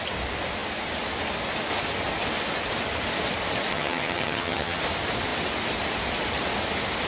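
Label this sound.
rain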